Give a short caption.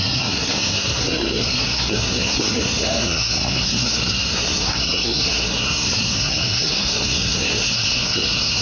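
Steady outdoor background noise.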